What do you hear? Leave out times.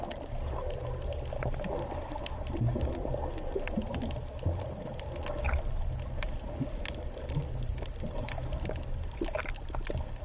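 Muffled underwater sound heard through a submerged camera: a steady low water rumble with a faint hum and scattered small clicks and crackles. A few louder knocks come late on.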